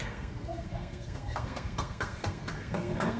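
Light, scattered applause from a small audience: many separate hand claps at an uneven pace, with a brief voice about two and a half seconds in.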